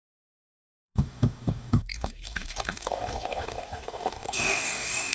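Coffee poured from a glass carafe into a mug, starting about a second in with splashing strokes and settling into a steadier stream about four and a half seconds in.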